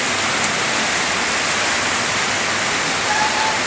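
Steady rain falling on a garden, an even, unbroken hiss.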